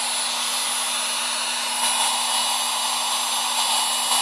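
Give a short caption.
Drill Master electric heat gun running, a steady blower rush with a constant hum, heating heat-shrink tubing over a soldered wire joint.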